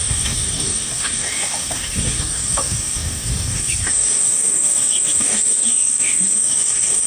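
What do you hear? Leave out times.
Marsh ambience: insects trilling steadily at a high pitch, with scattered short bird calls.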